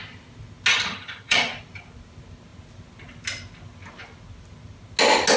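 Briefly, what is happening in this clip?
Sharp metallic clacks and knocks of a wrench working on a Mustang II independent front suspension.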